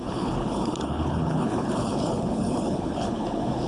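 Steady low rumble of a car's engine and road noise heard from inside the cabin, with a faint click about a second in.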